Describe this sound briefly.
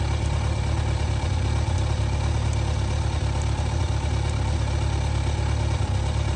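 2014 Kawasaki Ninja 1000 (ZX1000M) inline-four engine idling steadily.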